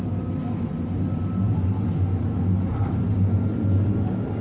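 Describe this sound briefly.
Calgary CTrain light-rail car running along the track: a steady rumble with a thin whine that slowly drifts in pitch.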